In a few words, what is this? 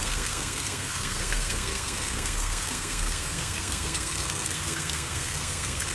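rain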